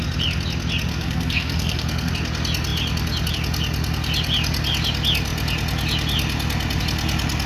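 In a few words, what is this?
tractor engine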